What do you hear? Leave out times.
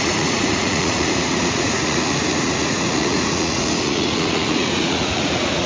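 Water spilling over the long crest of a check dam weir and churning white in the pool below: a steady, even rushing.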